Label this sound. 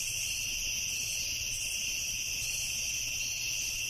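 insects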